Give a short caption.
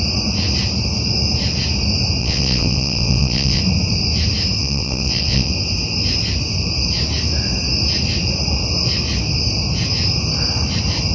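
Steady low industrial rumble from a neighbouring casting plant running through the night, with crickets chirping over it in an even, pulsing rhythm.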